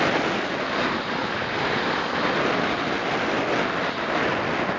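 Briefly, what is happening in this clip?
Wind rushing over the microphone of a skier's body-worn camera during a downhill run, mixed with skis scraping over hard-packed snow.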